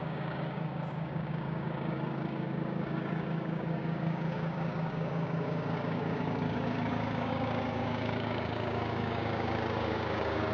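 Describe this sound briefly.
Police helicopter flying overhead, its rotor beating with a fast, even pulse over a steady engine drone.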